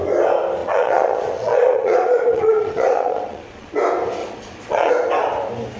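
Bullmastiff puppy barking repeatedly in a string of short barks, with a brief lull about three and a half seconds in.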